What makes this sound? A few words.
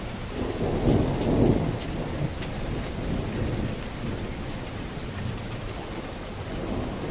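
thunderstorm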